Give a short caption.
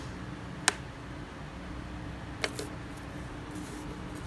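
Light metallic clicks of a steel-wire double hook bent from safety pins, and its swivel, being handled.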